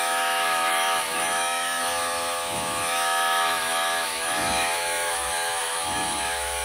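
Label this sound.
pet clippers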